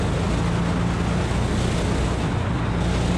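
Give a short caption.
Go-kart engine running hard on track, its note shifting a little up and down with the throttle, over a steady rush of noise from an onboard camera.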